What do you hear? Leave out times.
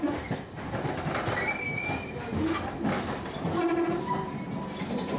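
London Underground C Stock train running into a station, heard from inside the carriage: wheels clattering over rail joints and points.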